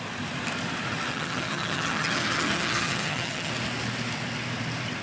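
Two model trains passing each other on a double-track bridge: a steady rolling rattle of the cars' wheels on the rails with a low motor hum underneath, loudest about halfway through.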